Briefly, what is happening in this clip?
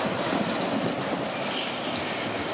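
Freight train of covered hopper wagons rolling past close by: a steady loud rumble of steel wheels on rail with rapid clicks over the rail joints, and brief high wheel squeals now and then.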